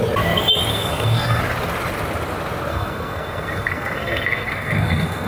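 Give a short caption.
Engine of a moving road vehicle running steadily, with the surrounding street traffic, heard from aboard the vehicle.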